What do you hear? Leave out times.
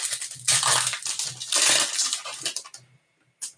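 Plastic wrapper of a 2021 Bowman Mega Box baseball card pack crinkling as it is torn open by hand and the stack of cards pulled out.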